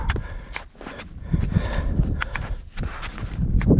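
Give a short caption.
Footsteps crunching and trekking pole tips striking on a slushy snowfield, in many short irregular strokes over a low rumble.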